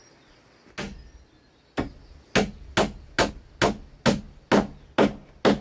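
Hammer striking a nail into a wooden strip against a beam, about ten blows: two a second apart, then a steady run of about two blows per second.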